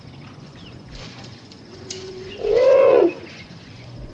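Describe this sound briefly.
Elephant trumpeting.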